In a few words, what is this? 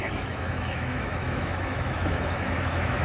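diesel engine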